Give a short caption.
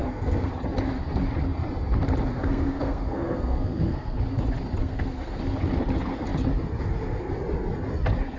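Mountain bike rolling fast down a gravel track: tyres crunching and rumbling over loose stones, with the frame, chain and suspension rattling continuously.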